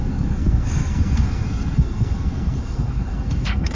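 Steady low rumble inside a car's cabin, with a few short clicks near the end.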